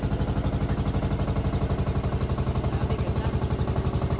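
Motorised outrigger boat (bangka) engine running steadily underway, with a fast, even chugging beat.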